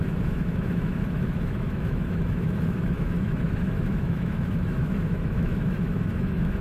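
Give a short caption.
Steady low drone of a car cruising at highway speed, heard from inside the cabin.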